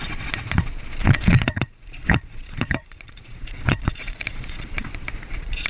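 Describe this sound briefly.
2014 Devinci Jackson mountain bike rattling and clattering as it is ridden over wooden skinnies, rocks and gravel: irregular sharp knocks and jangling from the chain and frame over a steady rush of tyre noise.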